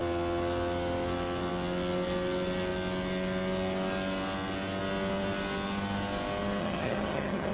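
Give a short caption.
Four-cylinder engine of a vintage MG race car, heard from the cockpit under racing load.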